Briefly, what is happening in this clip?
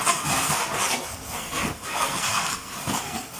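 Wet handling of raw split duck carcasses in a plastic tub of water: irregular splashing, squelching and rustling.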